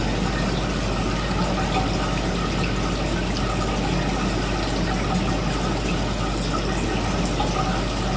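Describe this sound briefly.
Reef aquarium's water circulation running: a steady pouring, trickling rush of water with a low, steady hum underneath.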